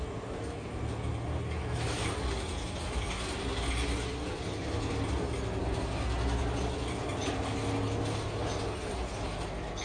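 Inside a moving city bus: the engine and drivetrain run with a low rumble and a faint whine that wavers up and down. The sound grows louder after about a second and a half, with occasional light clicks.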